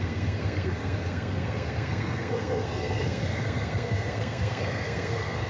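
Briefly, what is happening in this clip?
Florida East Coast Railway intermodal freight train passing at speed: the steady low rumble of container and trailer cars' wheels on the rail.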